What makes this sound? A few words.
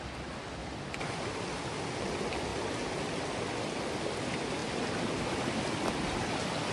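stream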